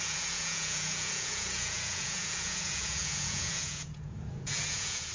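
Gravity-feed paint spray gun with a 1.3 mm nozzle, hissing steadily as compressed air at about 20 PSI sprays base coat onto a car bumper. The hiss stops for about half a second around four seconds in, then starts again.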